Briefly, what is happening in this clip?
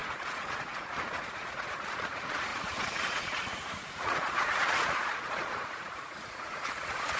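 Wind rushing over the microphone of a moving motorbike, mixed with engine and road noise, the rush swelling and easing as the bike rides along.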